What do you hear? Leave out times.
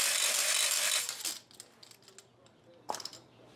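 Blade hone spun by a power drill inside a two-stroke cylinder bore: a loud grinding whir with a fast, even chatter, re-scratching the bore so new rings can seat after a light seizure.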